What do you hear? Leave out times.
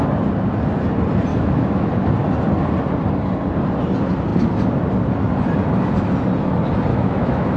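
Freight train tank cars rolling past: a steady, unbroken noise of steel wheels on rail with faint clicks.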